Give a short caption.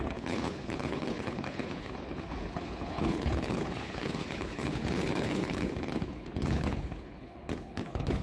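Fireworks display: a dense, continuous barrage of bangs and crackling, many shells going off in quick succession.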